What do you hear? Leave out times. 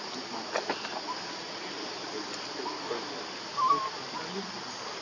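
A steady high drone of insects, with a few short high-pitched animal calls over it.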